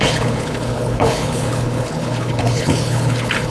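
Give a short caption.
Wooden spoon stirring chopped chicken, sausage and vegetables in a stainless steel stockpot, with a few sharp knocks of the spoon against the pot, over a steady sizzle of the food cooking.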